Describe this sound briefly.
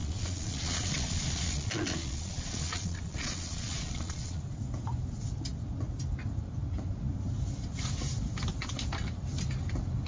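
Hot drink poured from a metal kettle into metal camp mugs.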